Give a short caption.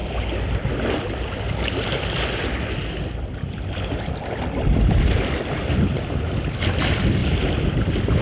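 Wind buffeting the phone's microphone over small river waves lapping against a stone embankment, with a stronger gust late on.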